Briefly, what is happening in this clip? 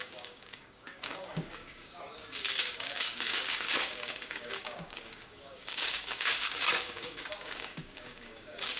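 Trading-card pack wrappers of 2022-23 Panini Revolution basketball crinkling as they are torn open.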